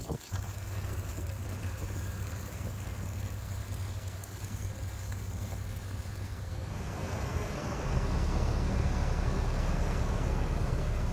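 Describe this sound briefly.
Outdoor ambience of vehicles and road traffic in a snowstorm: a steady low rumble with noise over it. It changes abruptly several times where separate clips are cut together.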